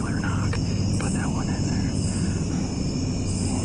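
A man whispering quietly close to the microphone, with two soft clicks about a second in.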